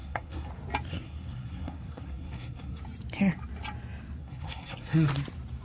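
Small, scattered clicks and scratches of a baby chinchilla's feet moving on the steel pan of a kitchen scale, over a low steady hum.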